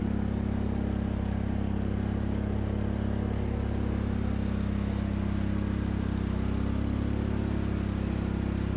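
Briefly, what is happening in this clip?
Cub Cadet riding lawn tractor's engine running steadily as the tractor drives along.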